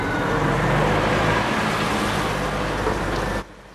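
Engine of a vintage black sedan running as the car rolls slowly in through a gateway. It grows louder over the first second, holds steady, then cuts off suddenly near the end.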